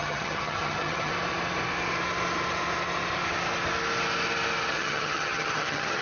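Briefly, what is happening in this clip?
Mercedes-Benz W203 C-Class engine idling steadily, heard close up in the engine bay by the spinning crankshaft pulley and belt drive.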